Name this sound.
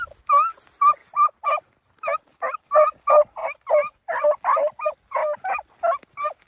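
beagle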